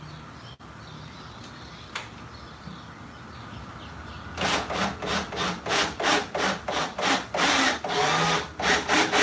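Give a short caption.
Wood being sawn by hand.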